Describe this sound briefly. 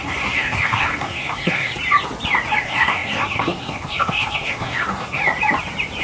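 A flock of young chickens in a brooder, peeping constantly in many overlapping short, high, falling cheeps.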